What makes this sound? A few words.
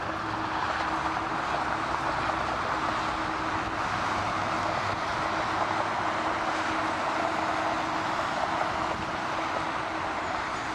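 engine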